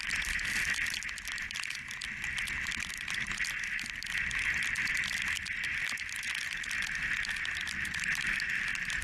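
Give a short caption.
Strong wind across a sailing yacht's deck in heavy weather: a steady high whistle over a low buffeting rumble. Dense irregular crackling and flapping come from the loose, half-lowered sail and from spray.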